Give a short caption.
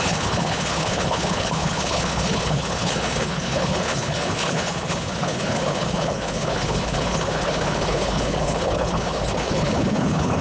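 Sugar beet rescreener running: the machinery, its conveyors and vibrating shaker make a steady mechanical din.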